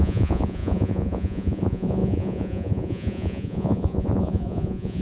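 Wind buffeting the camera's microphone, a steady gusty low rumble, with faint voices behind it.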